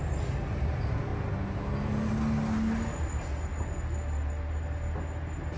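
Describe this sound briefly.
Interior noise of a 2006 NABI 40-LFW transit bus underway: its Cummins Westport C Gas Plus natural-gas engine and Allison B400R automatic transmission give a steady low rumble under road noise.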